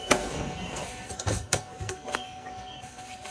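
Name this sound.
water tap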